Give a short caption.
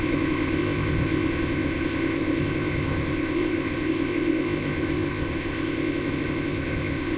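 Honda Pioneer 1000 side-by-side's parallel-twin engine idling steadily, an even, unchanging hum.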